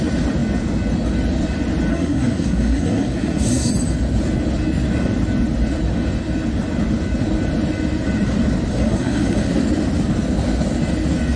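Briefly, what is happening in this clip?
Railcars of a passing train rolling along the track: a loud, steady low rumble of wheels on rail.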